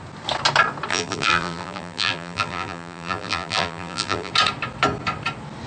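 The star-wheel adjuster of a GM drum-in-hat parking brake being turned with a hand tool, clicking irregularly about a dozen times and stopping a little before the end. The shoes are being backed off because they were set too tight against the inside of the rotor.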